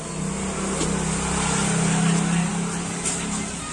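A motor vehicle passing on the street, its engine hum growing louder to a peak about two seconds in and then fading away.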